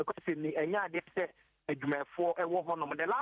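A man speaking over a telephone line, his voice narrow and thin from the phone's limited bandwidth.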